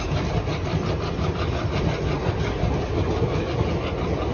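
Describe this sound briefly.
Passenger train pulling out behind a diesel locomotive: steady engine rumble and coaches clattering over the rail joints.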